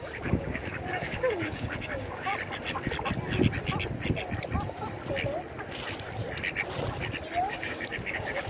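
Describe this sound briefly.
A flock of mallard-type ducks quacking, many short calls following one another close by, over a background of water and ambient noise.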